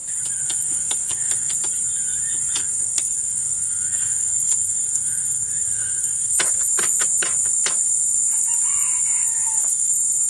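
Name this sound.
insects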